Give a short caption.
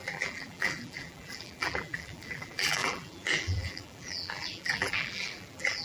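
Metal spoon scraping and clinking against a stainless steel bowl while mixing a moist chili sambol, with sharp clinks scattered irregularly through it.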